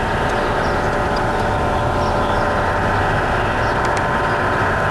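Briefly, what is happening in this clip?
Steady outdoor street ambience: vehicle traffic and running engines, with faint indistinct voices and a few small chirps.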